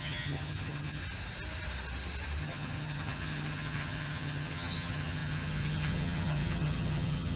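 Aerosol C2 chain lube hissing out of the can onto a motorcycle's drive chain, over a motorcycle engine running at a steady idle whose low hum grows louder in the second half.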